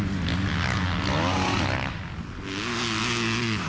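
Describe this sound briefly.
Dirt bike engine racing at full throttle, its pitch rising and falling again and again as it revs up, shifts and backs off through the turns.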